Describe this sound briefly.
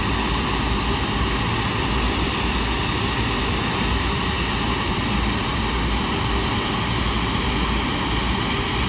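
Rolls-Royce Trent 772B-60 turbofan on an Airbus A330 running steadily in a ground engine run-up, an even jet noise with a high steady whine over it.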